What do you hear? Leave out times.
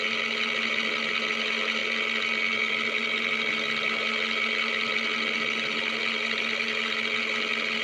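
Mini foldable washing machine's motor running with a steady hum as it spins the pulsator.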